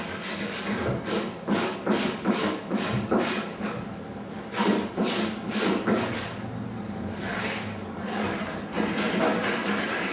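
Surform tool rasping wood off the tip of a wooden kayak paddle blank in quick push strokes, about two to three a second, with a few longer strokes near the end.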